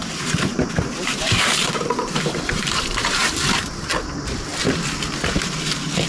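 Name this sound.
rustling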